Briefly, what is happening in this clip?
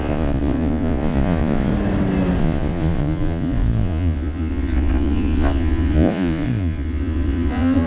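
Sport motorcycle engine accelerating and easing off again and again.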